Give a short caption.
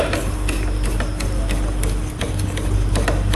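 Ratchet wrench clicking in short runs as the clutch spring bolts on a motorcycle clutch pressure plate are tightened down evenly.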